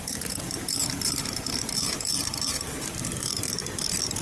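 Fly-tying thread being wrapped around a hook to tie in a hackle feather: rapid fine clicking and rasping as the bobbin pays out thread, in two spells with a short pause around the middle.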